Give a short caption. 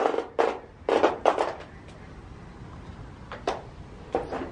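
Footsteps scuffing and crunching on a gritty, debris-strewn floor.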